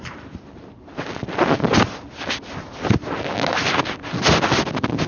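Rustling and scraping from a phone being handled close to its microphone, starting about a second in, with several sharp knocks.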